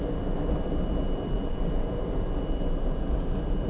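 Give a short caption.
R32 subway car running at speed through a subway tunnel: a loud, steady rumble of wheels on the rails with a thin high whine over it.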